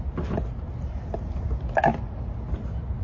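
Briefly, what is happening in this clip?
Light handling clatter of a clear plastic cup and chopped potatoes on a wooden cutting board.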